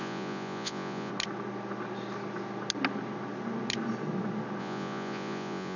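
Computer mouse buttons clicking a few times, sharp isolated ticks, some in press-and-release pairs about half a second apart, over a steady low hum and hiss.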